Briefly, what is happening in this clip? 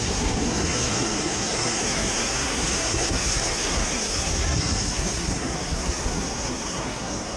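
Wind buffeting the microphone in gusts over the wash of surf on the beach, with a few light clicks and knocks.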